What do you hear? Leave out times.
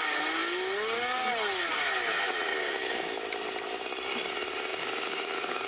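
Homelite XL12 chainsaw's two-stroke engine idling and being revved several times, each rev rising and falling in pitch.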